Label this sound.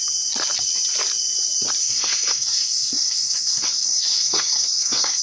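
footsteps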